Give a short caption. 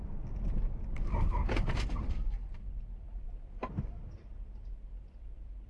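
Loud, low rumble of a car on the road as picked up by a dashcam.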